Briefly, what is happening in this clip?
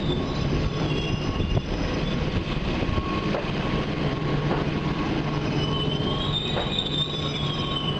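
English Electric DM/D class electric multiple unit running along the platform, with a steady low hum and running noise.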